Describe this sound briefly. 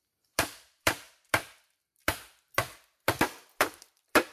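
Bamboo being chopped and split with a hand tool.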